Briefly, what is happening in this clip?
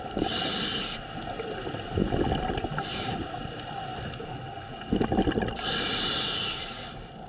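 Scuba diver breathing through a regulator underwater.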